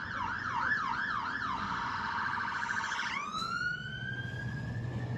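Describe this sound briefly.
UK emergency vehicle sirens in quick succession over city traffic.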